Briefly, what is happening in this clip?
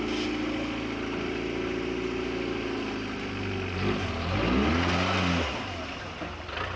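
Rock-crawler buggy's engine revving in repeated bursts, its pitch rising and falling as it works the buggy up a steep rock ledge.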